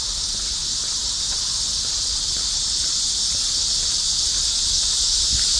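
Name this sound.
insects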